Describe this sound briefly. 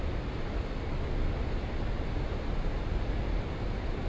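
Little River Falls, a wide waterfall about 46 feet high running high after heavy rain, with its churning river below: a loud, steady rush of falling and rushing water.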